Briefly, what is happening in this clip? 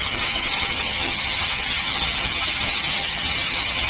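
Band sawmill's blade cutting lengthwise through a teak log, a steady hiss.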